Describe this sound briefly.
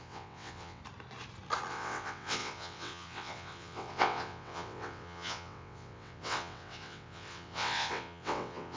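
A small cardboard carton being handled and opened by hand.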